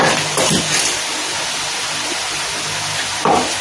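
A few light clicks and taps from small craft materials being handled on a plastic cutting mat: a cluster in the first second, then faint room tone, then two more clicks near the end.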